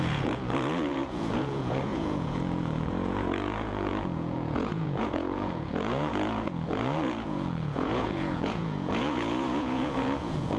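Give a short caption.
Motocross dirt bike engine revving hard through the gears, its pitch climbing and dropping back over and over as the rider accelerates, shifts and backs off, picked up close by a helmet-mounted camera. Scattered knocks come through over the engine.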